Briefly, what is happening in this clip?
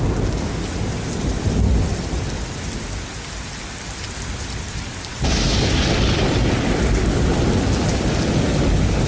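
Rain falling with low rolling thunder, a steady rushing hiss over a deep rumble.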